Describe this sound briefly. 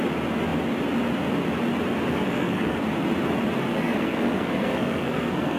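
A loud, steady drone with a rushing noise, holding even without a break, like an engine running.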